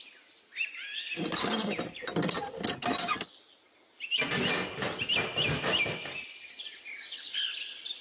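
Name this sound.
cow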